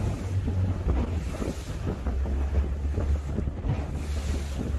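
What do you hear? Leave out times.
Wind buffeting the microphone over the rush of water as a small open fishing boat runs through choppy sea, with irregular surges as the hull meets the waves.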